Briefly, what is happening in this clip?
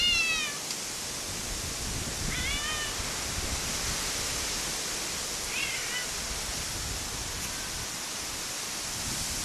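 Stray cats meowing several times, short rising-and-falling calls, with a few fainter ones in between. Under them is a steady rush of typhoon wind and rain, with gusts rumbling on the microphone.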